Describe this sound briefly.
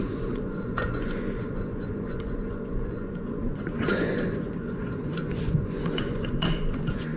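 Hands handling electrical wires and connectors at a metal ceiling box, making scattered small clicks, clinks and rustles as the wire joints are made and pushed up into the box.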